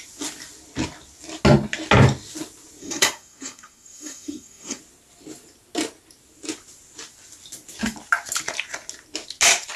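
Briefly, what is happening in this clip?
Close handling noises of small makeup items and a plastic bottle: scattered clicks, taps and rustles.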